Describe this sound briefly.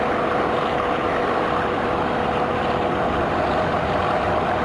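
A pair of Class 37 diesel locomotives, English Electric V12 engines, working hard under full power as they haul a freight train.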